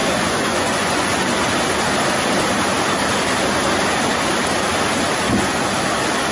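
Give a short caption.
Heavy rain falling steadily, with two short knocks.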